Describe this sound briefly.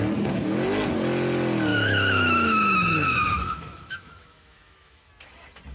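Sports car engine revving up and down in two passes.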